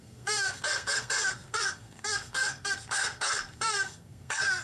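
Parrot squawks: about a dozen short, harsh calls in quick succession, each dropping in pitch, with a brief pause before the last two.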